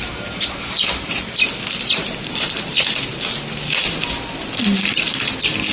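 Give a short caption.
Packing tape being picked at, peeled and torn off a cardboard carton, in short, irregular crackles and rips.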